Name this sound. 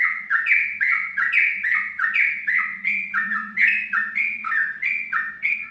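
bulbul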